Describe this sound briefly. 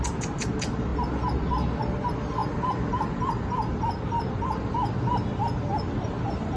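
German Shepherd puppies whimpering.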